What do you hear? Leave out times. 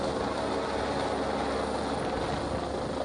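Air force helicopter flying low overhead, its rotor and engine noise running steadily with a low, pitched hum that swells and fades slightly as it moves.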